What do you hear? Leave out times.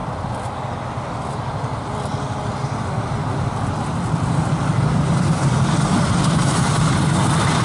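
Victorian Railways K-class 2-8-0 steam locomotive K183 hauling carriages and a water tanker on a load test.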